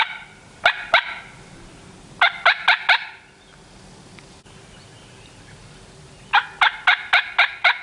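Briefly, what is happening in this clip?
Turkey calling: three short bursts of quick, sharp notes.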